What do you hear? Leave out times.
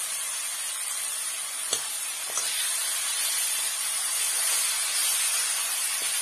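Onion-tomato masala with spice powder frying in a metal kadai.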